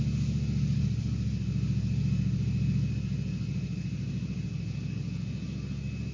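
A steady low motor drone with a faint high whine above it, easing off slightly about three seconds in.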